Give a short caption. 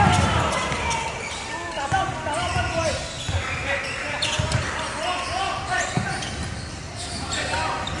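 Basketball dribbled and bouncing on a hardwood court at intervals, with players' and spectators' voices and calls going on throughout, echoing in a large hall.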